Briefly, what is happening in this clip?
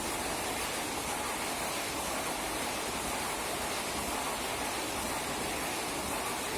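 Passenger train of blue coaches, hauled by an electric locomotive, running past along the platform: a loud, steady rush of wheels and air.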